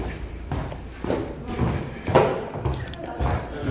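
Footsteps on a hard floor and stairs in a stairwell, walking at an even pace of a little under two steps a second, with muffled voices.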